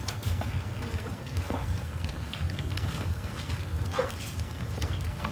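Many cats eating cooked rice off a wooden board: scattered small chewing and lapping clicks over a low steady rumble, with one short, sharper sound about three and a half seconds in.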